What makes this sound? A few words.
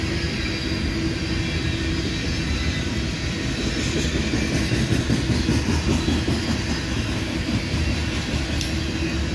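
freight train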